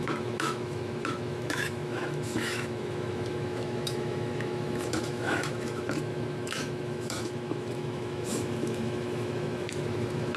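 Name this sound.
spoon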